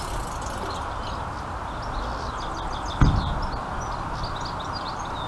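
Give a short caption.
Hydrolastic suspension hand pump being worked.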